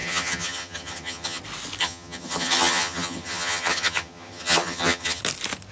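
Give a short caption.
Plastic cling film being peeled and pulled off a foam meat tray, crinkling and crackling irregularly, with a few sharper crackles.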